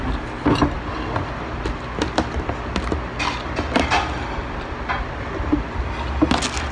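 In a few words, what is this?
tableware handling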